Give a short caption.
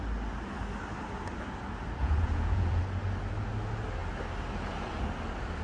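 City street traffic noise, a steady wash of passing vehicles.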